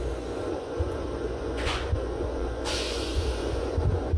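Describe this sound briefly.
Train toilet flushing.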